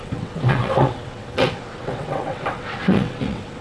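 Refrigerator door opened and things handled inside: a few faint knocks and clicks, the sharpest about one and a half seconds in and again about three seconds in.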